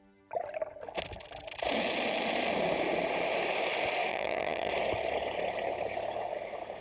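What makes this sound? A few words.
water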